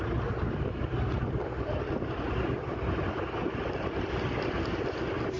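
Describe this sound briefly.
Moving bus: a steady rush of road and wind noise with a low rumble.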